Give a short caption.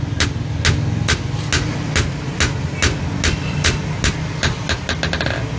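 Hand hammer striking a steel knife blade on an anvil block.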